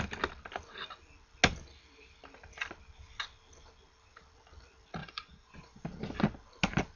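Irregular clicks and knocks of hands handling tools and parts on a workbench while a small circuit board kit is assembled, about a dozen over several seconds, the loudest near the middle and near the end.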